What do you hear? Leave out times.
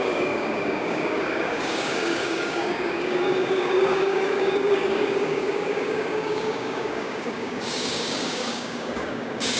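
Metrowagonmash 81-717/714 metro train running into the station and braking to a stop.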